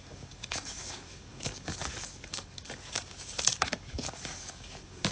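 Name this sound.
trading cards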